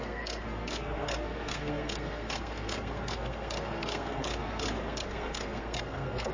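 Regular mechanical clicking, about two and a half clicks a second, which then stops with one sharper knock.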